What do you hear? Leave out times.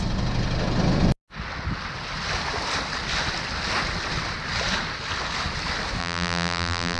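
Sailboat under way: a low steady engine rumble.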